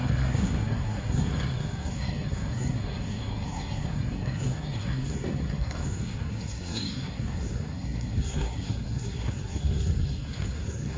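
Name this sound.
insects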